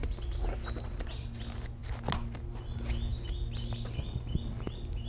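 Paper banknotes being counted by hand: faint rustles and flicks of the notes, with one sharper flick about two seconds in. Behind it a bird chirps in a quick repeated series, about three calls a second, starting about half a second in.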